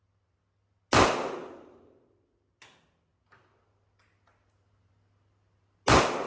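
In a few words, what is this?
pistol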